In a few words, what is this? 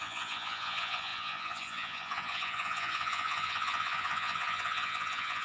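tractor engine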